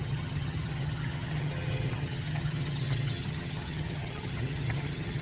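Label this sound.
pickup truck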